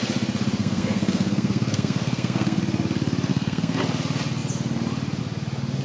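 A small engine running steadily in the background, a low hum with a fast even pulse, with one sharp click about three and a half seconds in.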